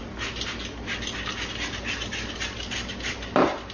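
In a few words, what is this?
spray bottle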